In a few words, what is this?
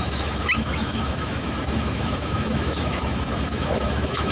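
insect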